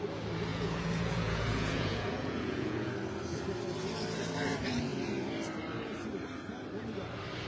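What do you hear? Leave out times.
A field of Limited Late Model stock cars racing around a short oval at full throttle.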